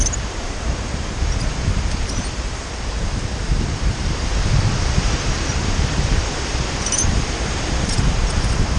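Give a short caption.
Wind rushing over the microphone of a paraglider's action camera in flight, a steady low rumble broken by three louder gusts of buffeting.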